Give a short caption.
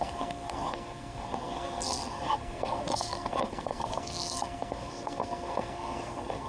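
Close handling noise from a fly rod and line.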